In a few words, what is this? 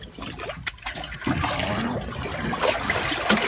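water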